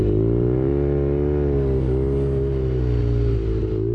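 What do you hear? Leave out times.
BMW R nineT Urban GS's boxer twin engine running on the move, revs climbing and dropping over and over with the throttle.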